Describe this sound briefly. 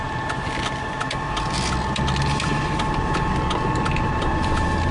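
Car engine and road noise heard from inside the cabin as the car pulls away and turns onto a street. A faint steady high tone sits over the low hum, and small clicks and knocks come scattered throughout, two of them louder.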